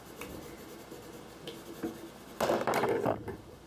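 Felt-tip marker scratching over paper as a drawing is coloured in. About two-thirds of the way through comes a short cluster of louder clicks and knocks.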